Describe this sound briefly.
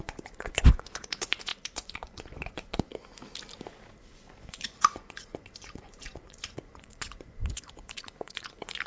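Close-up wet mouth sounds at the microphone: rapid clicks and smacks of lips and tongue, with a few louder knocks.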